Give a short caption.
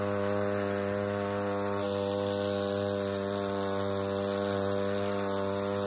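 Motorized backpack crop sprayer's pump motor running at a constant speed while spraying, a steady buzzing drone.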